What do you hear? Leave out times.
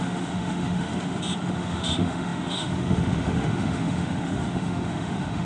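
Kubota DC-105X rice combine harvester running steadily as it cuts and threshes, a constant diesel engine and machinery drone with a steady hum.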